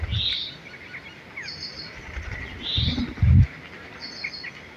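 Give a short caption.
Flock of rose-ringed parakeets feeding on grain, giving scattered short chirps and squawks.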